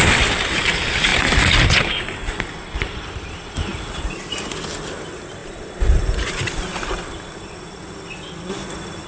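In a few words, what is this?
bees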